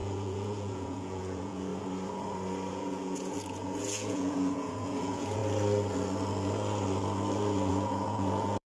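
Portable thermal fogging machine running with a steady engine drone while blowing insecticide fog. The sound cuts out for a moment near the end.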